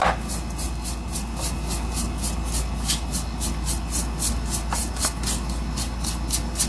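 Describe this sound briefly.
Small objects knocked and set down on a tabletop while dust is cleared off it.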